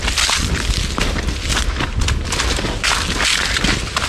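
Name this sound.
footsteps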